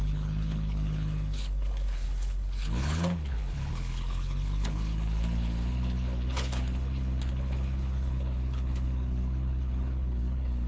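Suzuki Samurai 4x4 engine running under load while off-roading. Its note swings up and down briefly around the start and again about three seconds in, then holds steady, with a single knock about six seconds in.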